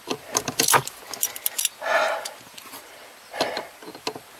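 Light metallic clinks and rattles from hand work on a 1996 Ford Mustang's steering shaft and column under the dashboard, with a quick run of sharp clicks in the first two seconds and softer rustling twice after.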